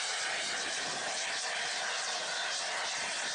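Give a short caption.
A blue streamlined A4-class steam locomotive working past with its train of coaches, the exhaust and running noise mixed into a steady rush of wind.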